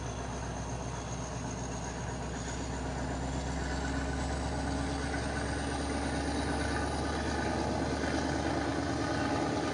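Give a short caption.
Diesel locomotive of a passenger train pulling out of the station.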